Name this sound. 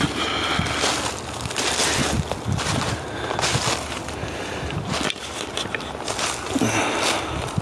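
footsteps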